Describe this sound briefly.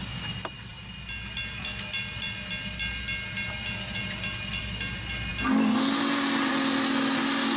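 Norfolk & Western steam locomotive blowing its deep, chord-like steam whistle for a grade crossing: long, long, short, long, with steam hissing in each blast. Before the whistle, only the train running is heard.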